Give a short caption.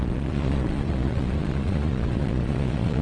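Steady wind rush on the microphone with the tyre and road noise of a car driving along a highway, deepest and loudest at the low end, with no change in level.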